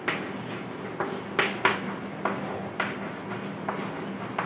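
Chalk writing on a blackboard: faint scratching with a string of light, sharp taps as the letters are formed.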